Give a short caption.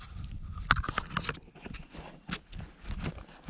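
Irregular clicks, scrapes and crackles of hands working in dry soil and corn stubble while cleaning dirt off a freshly dug find, over a low rumble.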